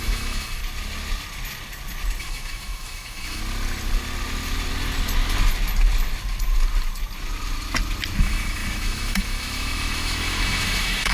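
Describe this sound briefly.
Motocross bike engine revving up and down as it is ridden hard over a rough dirt trail, heard from the rider's helmet with a heavy low rumble.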